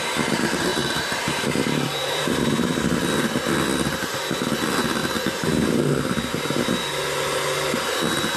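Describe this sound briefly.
Electric hand mixer running on high, its beaters whipping egg whites in a stainless steel bowl toward stiff peaks for a meringue.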